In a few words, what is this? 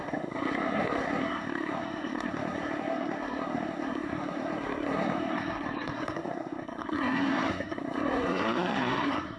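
dirt bike engine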